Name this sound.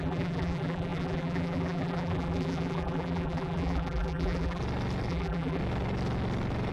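car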